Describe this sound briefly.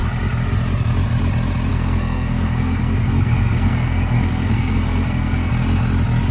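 1995 Suzuki GSX-R 1100's inline-four engine idling steadily through a full Yoshimura RS-3 stainless exhaust system.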